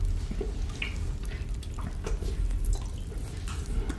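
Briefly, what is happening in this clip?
Close-miked wet mouth sounds: licking and sucking on a chocolate lollipop coated in whipped cream, full of small sticky clicks and smacks, with the lollipop stirred in whipped cream in a plastic bowl. Underneath runs a steady crackling fire sound with a low rumble.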